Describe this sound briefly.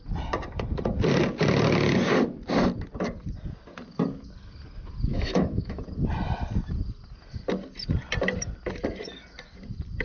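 Handling noise close to the microphone.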